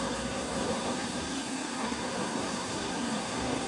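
Milling machine running steadily, a small end mill taking a light finishing pass along a narrow slot in the engine cylinder.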